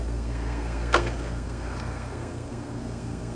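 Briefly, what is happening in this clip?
Steady hum of a workshop machine running in the background.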